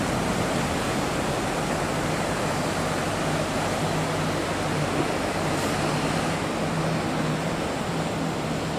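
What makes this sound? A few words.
boat engine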